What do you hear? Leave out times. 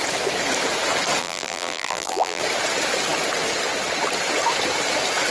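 Creek water running steadily as a plastic gold pan is swirled and dipped in it to wash out gravel and clay, with a few short splashes or knocks.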